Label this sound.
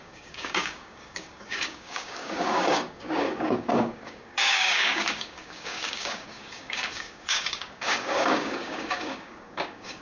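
cordless drill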